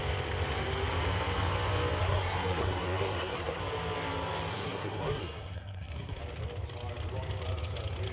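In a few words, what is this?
drag car engine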